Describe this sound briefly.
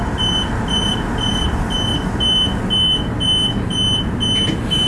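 Door-warning beeper on a Transperth Bombardier/Downer electric multiple-unit train at a station stop.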